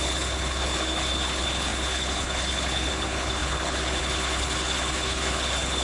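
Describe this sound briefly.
Concrete mixer truck's diesel engine running steadily, driving the turning drum as it discharges concrete down the chute.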